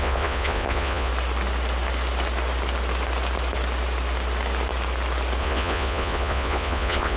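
Rain falling on a photography blind: a steady hiss with scattered single drops ticking sharply on the blind, a few of them louder about halfway through. The sound cuts off suddenly near the end.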